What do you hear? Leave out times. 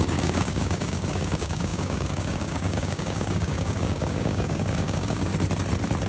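Supercharged nitromethane V8 of an NHRA Funny Car running at idle: a loud, fast, steady rattle of firing strokes.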